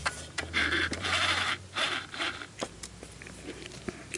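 Hands handling a doll's vinyl jumper: rustling and rubbing of the vinyl with a few sharp light clicks, the rustle strongest about a second to two and a half seconds in.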